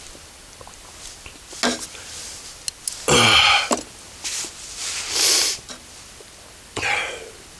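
A person sniffing and breathing out noisily, three times, with a sharp click just before the first and loudest one.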